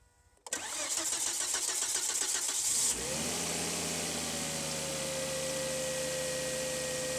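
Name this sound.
car engine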